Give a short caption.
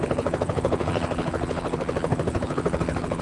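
Helicopter rotor chopping at a fast, even beat over a steady engine hum.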